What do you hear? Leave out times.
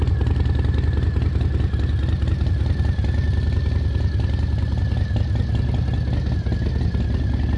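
Harley-Davidson Fat Bob's Milwaukee-Eight V-twin idling steadily through aftermarket Vance & Hines exhaust pipes.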